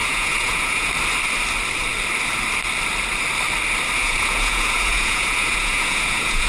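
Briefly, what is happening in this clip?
Rushing whitewater of river rapids, a steady hiss that grows louder as the kayak runs down into the rapid.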